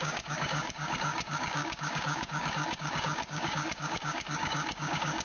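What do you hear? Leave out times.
Cushman Cub R20 throttle-governed stationary engine starting: a few uneven firing strokes as it catches.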